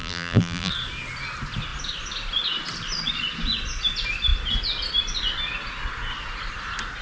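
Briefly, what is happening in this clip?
Small birds singing.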